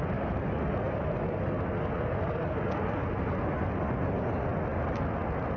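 Jet aircraft engine noise: a loud, steady rushing rumble with no change in pitch or level.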